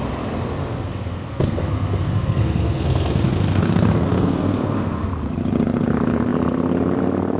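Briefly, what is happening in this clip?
A motor vehicle passing by. Its engine and road noise swell.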